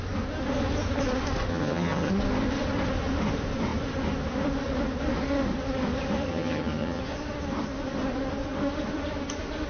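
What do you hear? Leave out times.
Wild honey bees buzzing steadily around their nest hole in the ground.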